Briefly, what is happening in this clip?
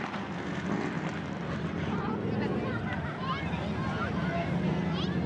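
A car engine running slowly at parade pace as it rolls past, under the chatter and calls of a crowd of spectators.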